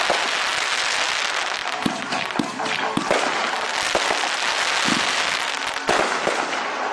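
Fireworks display: aerial shells bursting in a rapid, irregular series of sharp bangs and cracks.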